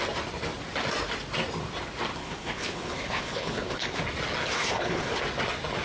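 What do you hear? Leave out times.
Norfolk Terrier panting in uneven bursts while it plays with a plush toy.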